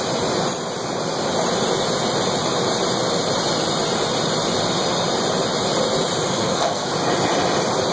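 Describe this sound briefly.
Steady hiss of a glassblower's hand torch flame playing on a glass tube.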